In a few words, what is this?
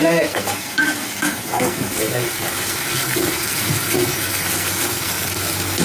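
frying pan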